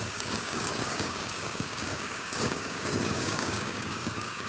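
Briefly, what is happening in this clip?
Steady crackling hiss, mostly high-pitched, with many small clicks scattered throughout.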